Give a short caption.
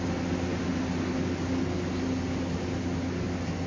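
Push-pull passenger coaches rolling slowly past, with a steady low machinery hum throughout and no distinct clatter or horn.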